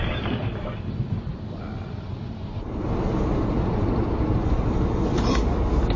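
Moving car's engine and tyre noise heard from inside the cabin, a steady rumble. The noise changes abruptly about three seconds in, and a few faint clicks come near the end.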